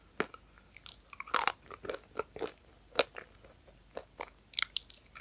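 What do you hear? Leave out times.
Close-miked biting and chewing of calabash chalk (ulo, an edible clay) coated in brown cream paste. Irregular sharp crunches come in clusters, with quieter pauses between.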